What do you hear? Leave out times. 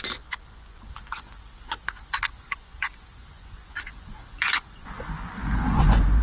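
Scattered metallic clicks and clinks of tools and brake parts being handled while working on a motorcycle's brakes.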